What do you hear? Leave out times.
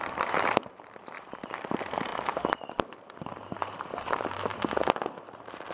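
Fireworks and firecrackers going off.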